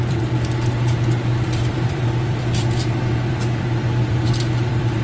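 Steady low mechanical hum, like a fan or air-conditioning unit running, with faint scattered light clicks.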